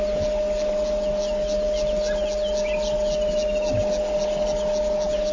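A steady, pure high-pitched tone, an electrical whine in the live camera's audio feed, unchanging throughout, over faint bush ambience with a few soft bird chirps.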